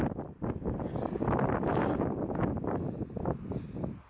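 Wind buffeting the phone's microphone: a loud, irregular low rumble that gusts and dips throughout.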